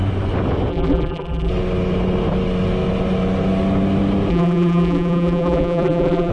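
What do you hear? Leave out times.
Yamaha MT-09's inline three-cylinder engine heard from the rider's seat while riding. The engine note climbs under throttle and drops back several times as the rider shifts gear and eases off for bends, over a steady rush of noise.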